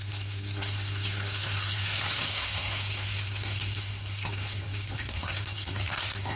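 Mustard seeds, cumin and fresh curry leaves sizzling in hot oil in a nonstick frying pan, the tempering for a South Indian stir-fry. The sizzle swells about two seconds in, and a wooden spatula stirs the pan in the second half. Small clicks run throughout, over a steady low hum.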